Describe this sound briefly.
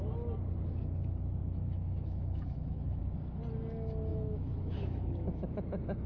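Fishing boat's engine running with a steady low hum.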